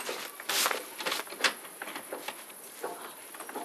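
A wooden door being worked open by hand: an irregular string of clicks, knocks and rattles from the door and its latch.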